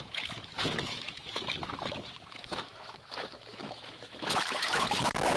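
Water sloshing and splashing, heard faintly through a camera being dipped in and out of the water, with scattered small knocks. About four seconds in it turns into a louder, steady rushing noise.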